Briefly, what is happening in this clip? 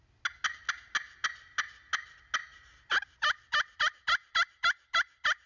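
Turkey call imitating a hen, sounded close by: a few sharp cutts.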